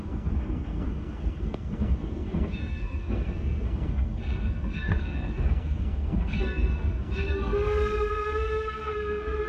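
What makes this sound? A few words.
steam whistle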